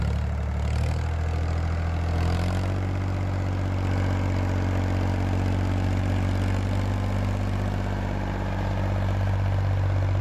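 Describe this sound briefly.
Ford 2000 tractor engine running steadily while pulling a box blade.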